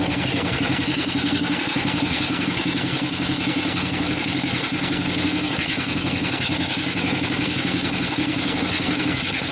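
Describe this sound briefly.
Craftsman riding mower's 13.5 horsepower engine running steadily just after starting.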